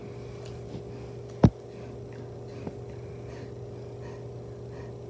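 Puppy licking a leather ottoman: soft, scattered wet tongue clicks, with one sharper click about one and a half seconds in, over a steady low hum.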